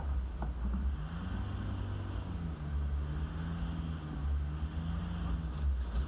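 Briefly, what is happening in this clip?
Turbo-diesel engine of an Isuzu D-Max V-Cross pickup running at low revs as it crawls along a rough, rocky track, heard from inside the cab. The engine pitch drifts up and down a little.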